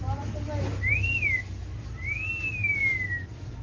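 Someone whistling two notes, each rising and then falling in pitch; the second is longer and slides slowly down, over a steady low hum.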